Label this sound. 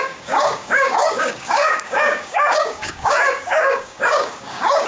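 dog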